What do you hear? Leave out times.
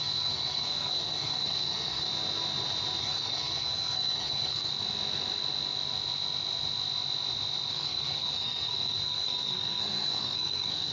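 Snack food extruder running steadily, with a loud constant high-pitched whine over an even machine noise and fainter lower steady tones.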